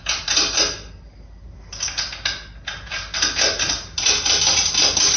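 Clusters of quick small metallic clicks and clinks, densest in the second half: loose suspension hardware being handled as nuts are set on the top mount of a coilover strut.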